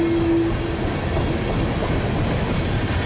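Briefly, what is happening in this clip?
Empty CSX coal cars rolling past close by, with a steady rumble of wheels on rail.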